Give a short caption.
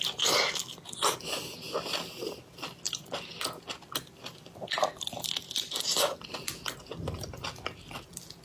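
Close-miked biting, crunching and chewing of raw soy-and-chili-marinated prawns, shells and all.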